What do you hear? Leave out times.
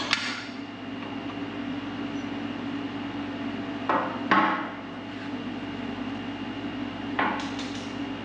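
Steady hum of an air conditioner running.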